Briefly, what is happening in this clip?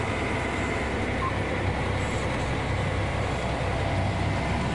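Steady running noise of a John Deere tractor and combine in corn harvest, heard from inside the tractor cab, with steady whining tones over an engine rumble.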